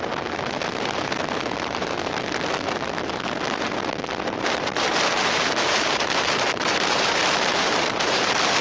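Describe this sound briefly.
Motorboat under way, its steady running noise mixed with heavy wind buffeting the microphone.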